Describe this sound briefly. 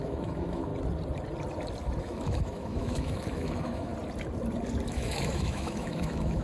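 Wind rumbling on the microphone in uneven gusts, over the wash and lapping of shallow seawater against rocks.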